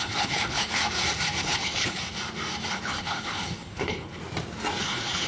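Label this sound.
sponge scrubbing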